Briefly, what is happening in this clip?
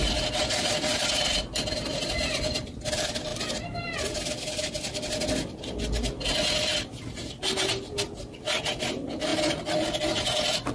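Polystyrene foam being cut and scraped with a utility knife blade: a string of short scratchy rubbing strokes, with squeaky tones at times as the blade drags through the foam.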